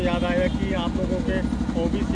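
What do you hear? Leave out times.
An engine idling close by: a steady, rapid low throb. Faint voices talk over it.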